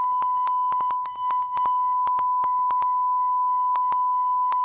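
Steady 1 kHz sine test tone played at full head-unit volume through a single 6.5-inch car-audio woofer for a sound-level measurement, with many faint clicks running through it. The tone dips briefly about one and a half seconds in.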